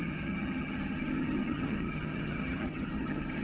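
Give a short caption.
Dune buggy engine running hard across sand, its pitch rising and falling as the throttle changes, over a steady low rumble of wind and tyres.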